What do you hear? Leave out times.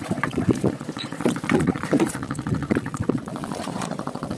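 Irregular wet clicks and crackles from a fishing net with a live octopus in it being handled, over a faint steady background.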